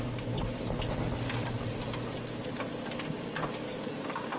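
Hot cooking oil in an electric deep fryer bubbling and crackling, with scattered light ticks over a steady low hum.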